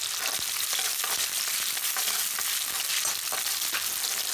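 Sliced onions sizzling and crackling in hot oil in a kadhai, being fried until brown, with a metal spatula scraping and stirring them now and then.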